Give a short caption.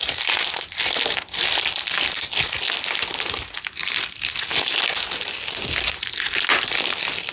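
Clear mint slime full of small air bubbles being squeezed, folded and stretched by hand, giving a dense, irregular crackle of tiny clicks and pops in surges.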